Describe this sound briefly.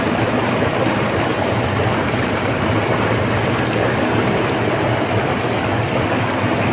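Small creek waterfall pouring over a fallen log into a shallow pool: a steady, unbroken rush of falling water.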